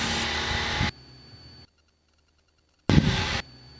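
Cessna 172 cockpit noise, engine and airflow hiss, picked up by the headset intercom. It cuts off abruptly about a second in and goes dead silent as the intercom squelch closes. The squelch opens again for a short half-second burst of noise about three seconds in.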